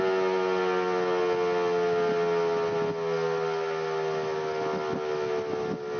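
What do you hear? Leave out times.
Federal Signal 508 outdoor warning siren winding down after its monthly test: one steady tone with many overtones, slowly falling in pitch and fading.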